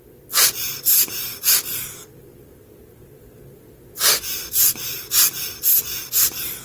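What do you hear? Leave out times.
Hand-squeezed rubber air-blower bulb puffing air onto a watch movement's balance wheel to start it.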